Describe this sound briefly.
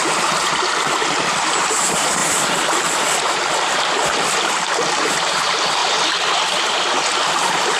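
Small forest stream flowing: a faint, steady babble of water.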